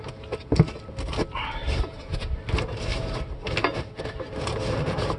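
Scattered small clicks and rustles of gloved hands working at a snow cab's snap and spring fittings on a garden tractor's frame.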